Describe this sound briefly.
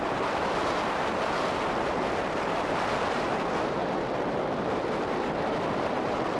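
Loud, steady rush of airflow over a hang glider in flight, buffeting the microphone of a camera fixed to the wing.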